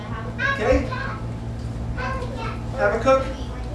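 Children's voices speaking and calling out, in short bursts, over a steady low hum.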